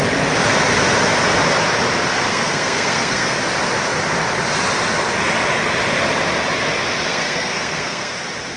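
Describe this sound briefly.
Small ocean waves breaking and washing up a sandy beach.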